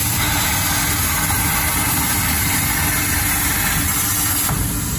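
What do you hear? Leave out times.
AMMA Fusion CNC plasma torch cutting 4 mm Corten steel plate: a steady hiss of the arc and air jet.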